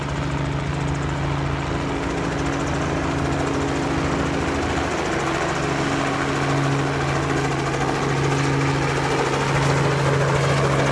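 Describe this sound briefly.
Light-aircraft piston engine and propeller running steadily.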